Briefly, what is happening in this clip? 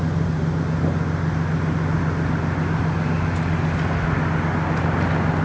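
Road traffic under a steady low hum.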